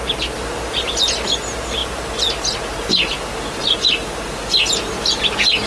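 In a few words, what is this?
sparrow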